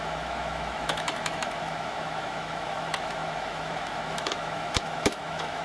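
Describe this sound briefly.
Steady whir and hum of a server's cooling fans, with scattered keystrokes on an IBM computer keyboard.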